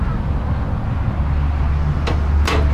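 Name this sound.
metal box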